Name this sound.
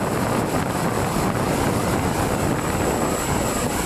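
model jet turbine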